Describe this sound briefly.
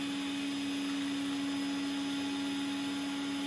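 Vacuum cleaner running steadily with a constant hum, its hose nozzle held over a small rocket stove's chimney to draw air through the fire.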